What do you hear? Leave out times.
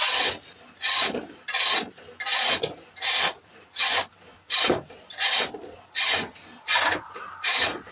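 Wood turning hook cutting cherrywood on a foot-powered pole lathe.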